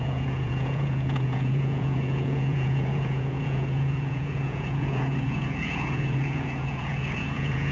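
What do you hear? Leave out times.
Messerschmitt Bf 109E's piston aero engine running steadily as the fighter comes in low and touches down to land.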